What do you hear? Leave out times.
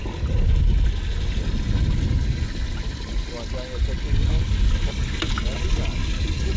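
Water trickling and splashing in a bass boat's livewell as bass are lifted out into a weigh bag, over a steady low rumble.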